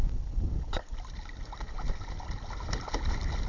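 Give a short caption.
White Chinese goose bathing in a shallow plastic kiddie pool, splashing and sloshing the water with its body. Wind rumbles on the microphone.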